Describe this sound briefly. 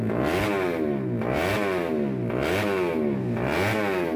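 Motorcycle engine revved up and down over and over.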